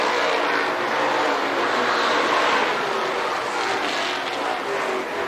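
Stock car engines running on the race track: several cars at speed, their overlapping engine notes rising and falling, easing off a little in the second half.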